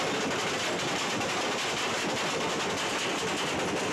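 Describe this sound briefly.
Nashik dhol ensemble of dhol barrel drums, with the tasha that usually plays alongside, beaten in a dense, fast, continuous roll. It is very loud and unbroken, a rattling wall of strokes.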